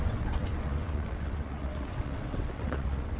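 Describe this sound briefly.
Car engine and road noise heard from inside the cabin, a steady low rumble, with scattered sharp clicks and small rattles as a wooden case's brass latches are worked and its contents handled.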